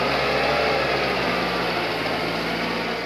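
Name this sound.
car engine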